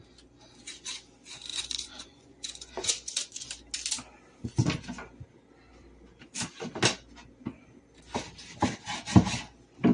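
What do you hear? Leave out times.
Stiff dried salted fish being cut and broken into pieces in a stainless steel sink: irregular dry cracks, crunches and scrapes, with knocks against the steel.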